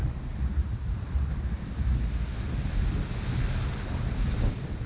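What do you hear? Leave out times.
Wind buffeting the microphone, with sea waves washing and breaking on the rocks.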